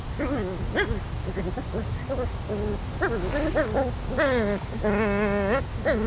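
A Chow Chow vocalising in a run of short whines and yowls that bend up and down in pitch. Near the end comes one longer, wavering call, then a last short one.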